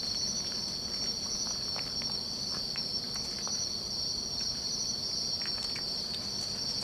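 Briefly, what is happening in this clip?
Crickets trilling steadily in two high pitches.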